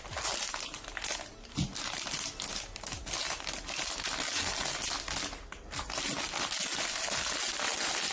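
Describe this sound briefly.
Clear plastic bag crinkling and rustling in irregular swells as a small step-down transformer is unwrapped by hand.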